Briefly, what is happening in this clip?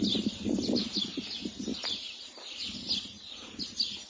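Small birds chirping over and over in the trees, short quick falling notes. Footsteps scuff irregularly on a dry dirt path.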